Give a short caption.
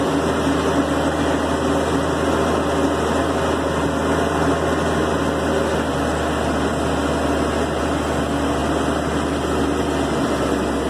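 Tractor diesel engine running steadily, heard from inside the cab while driving.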